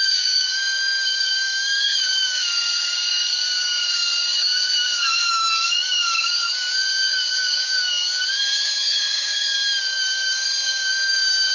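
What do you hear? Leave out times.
Trim router spindle on a CNC machine milling plywood with a single-flute end mill.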